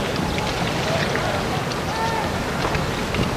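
Steady wind rumble on the microphone, with a few faint distant shouts from people in the street.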